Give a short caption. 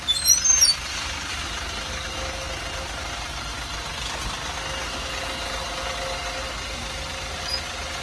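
A PAZ Vector Next city bus's engine idling with a steady low rumble at the stop.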